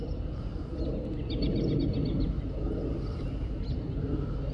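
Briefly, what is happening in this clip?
Steady low outdoor rumble.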